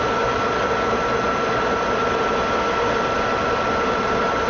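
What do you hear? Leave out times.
Martin metal lathe running at speed during a light finishing pass on a steel bar, with a steady whine over the machine noise.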